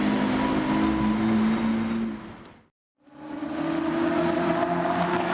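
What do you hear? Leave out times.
Lamborghini Aventador SVJ Roadster's V12 running loud at high revs, its pitch gliding slowly.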